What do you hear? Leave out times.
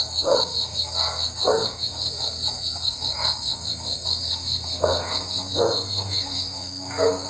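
Insects trilling steadily at a high pitch.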